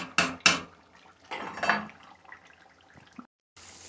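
A spatula knocking three times against a cast-iron Dutch oven and scraping through simmering carnitas. After a cut near the end, a steady sizzle of pork frying in its rendered fat.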